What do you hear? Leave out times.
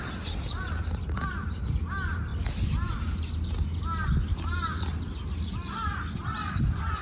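A flock of birds calling continuously, a dense chatter of short, arching calls, over a steady low rumble.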